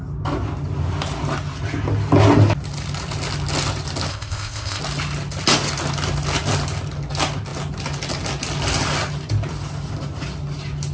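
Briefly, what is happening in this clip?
Plastic wrapping crinkling and rustling as magazine gift bags are unwrapped and handled.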